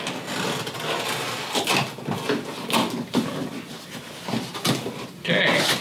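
A knife slitting the packing tape along the top of a large cardboard box, with scraping, then the cardboard flaps pulled open with sharp knocks and rustles.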